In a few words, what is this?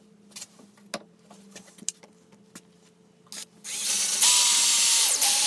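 drill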